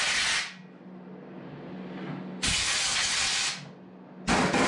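Compressed air hissing from an air-hose nozzle in three short blasts, blowing dust off a chainsaw engine around the spark plug area. The first blast stops just under a second in, the second lasts about a second in the middle, and the third begins near the end.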